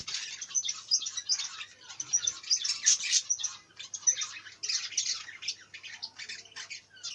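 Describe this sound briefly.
A flock of budgerigars chattering: a dense, continuous stream of high chirps and warbles from many birds at once.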